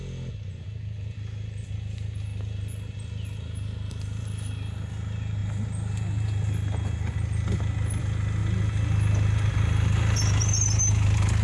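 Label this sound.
motorcycle engine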